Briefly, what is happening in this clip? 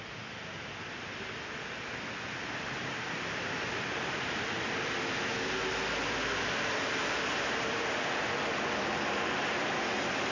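Bombardier NC-82 rubber-tyred metro train pulling out of an underground station and gathering speed past the platform.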